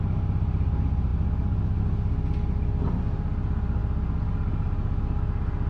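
Small engine of a ride-on miniature railway locomotive running steadily under way, with a fast even pulse and a faint steady whine above it. There is a light click about two and a half seconds in.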